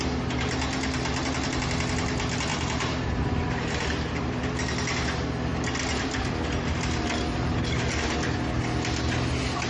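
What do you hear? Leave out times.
Komatsu hydraulic excavator's diesel engine working, its pitch shifting up and down, over a fast steady rattling clatter.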